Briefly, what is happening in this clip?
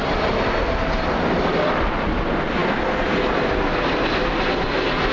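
Boeing 777-300ER on final approach with landing gear down, its twin GE90-115B turbofans giving a steady rush of jet noise with a low hum that slowly wavers in pitch.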